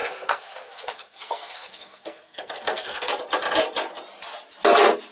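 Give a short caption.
Irregular knocking, clicking and rubbing as plastic pipe, plywood parts and hoses are handled, set on a barrel and fitted together. No motor runs.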